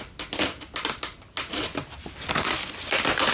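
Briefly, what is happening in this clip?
Styrofoam packaging insert and cardboard box being handled during unboxing: foam rubbing and scraping against the box, with rustles and light knocks in irregular bursts.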